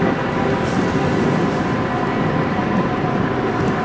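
Steady low rumble of wind buffeting the microphone, with faint sustained drone-like tones running underneath.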